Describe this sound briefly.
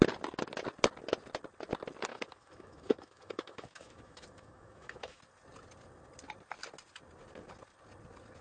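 Irregular clicks, rattles and knocks of metal and plastic parts being handled as a tri-fuel propane carburetor and its air filter housing are fitted onto a small generator engine.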